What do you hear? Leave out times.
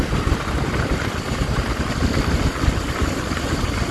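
Yamaha Crypton S motorcycle's small single-cylinder engine running at steady road speed under a heavy rush of wind over the microphone.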